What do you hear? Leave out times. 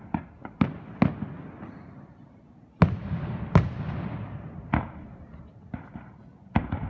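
Fireworks display: aerial shells bursting, first a quick run of smaller sharp bangs.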